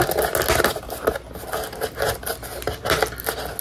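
Fingers picking at and tearing open the plastic wrap of a cardboard trading-card blaster box: an irregular run of crinkling, crackling and tearing.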